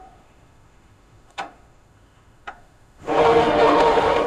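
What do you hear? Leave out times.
Folding metal entry steps of a truck camper pulled out from under the rear and let down.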